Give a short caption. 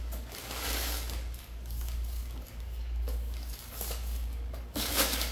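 Plastic air-cushion packaging and plastic-wrapped boxes crinkling and rustling as they are handled, in scattered bursts, over a steady low hum.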